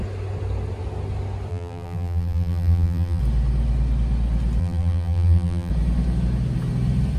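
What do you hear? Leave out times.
Class 222 Meridian diesel multiple unit's underfloor diesel engines running under power. They rev up.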